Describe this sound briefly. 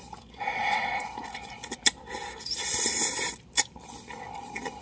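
A person eating instant cup ramen.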